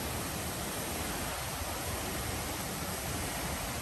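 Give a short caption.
Steady rushing and splashing of water from a large park fountain.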